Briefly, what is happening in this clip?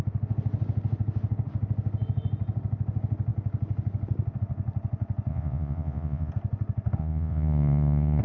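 Yamaha XSR155's single-cylinder engine under way.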